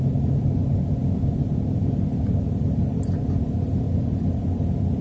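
Steady low rumble of a car heard from inside the cabin, engine and road noise, with a faint click about three seconds in.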